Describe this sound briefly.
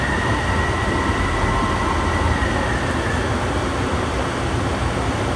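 AirTrain JFK people mover running along its elevated guideway, heard from inside the car.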